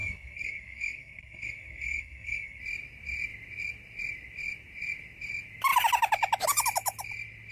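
Cricket chirping steadily, about two chirps a second. About six seconds in, a loud burst of rapid squirrel chattering lasts about a second and a half.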